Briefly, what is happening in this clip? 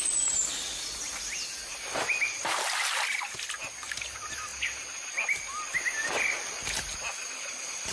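Forest ambience with assorted birds chirping and calling over a steady high-pitched hum.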